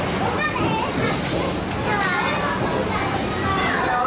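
Young children's voices calling out and chattering, with the general noise of children playing.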